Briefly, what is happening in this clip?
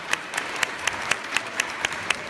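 Audience applauding in a hall.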